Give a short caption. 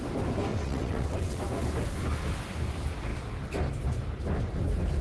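Tram heard from inside the car as it rolls along its rails.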